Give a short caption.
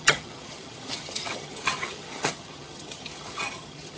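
Irregular light metallic clicks and clinks as steel wire rope with a thimble and ferrule is handled at a hand swaging tool clamped in a vise.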